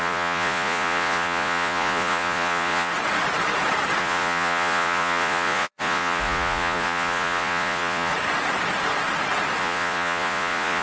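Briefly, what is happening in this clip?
Steady rain falling and pattering on wet surfaces.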